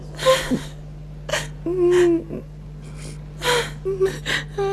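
A woman sobbing: gasping breaths in and out, with a drawn-out whimpering cry about two seconds in.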